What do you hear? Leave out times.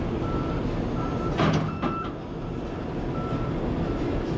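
A truck's reversing alarm beeping in a steady series over the rumble of diesel truck engines, as a ready-mix concrete truck backs up to a concrete pump's hopper.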